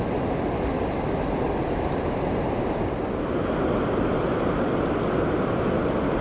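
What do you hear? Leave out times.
Steady rush of water pouring over a big River Thames weir, running high and powerful after heavy rain.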